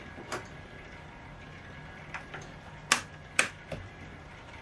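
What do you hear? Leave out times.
Several sharp clicks and snaps over a low steady hum.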